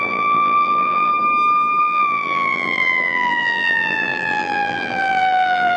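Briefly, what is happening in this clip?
Fire engine siren sounding one slow wail.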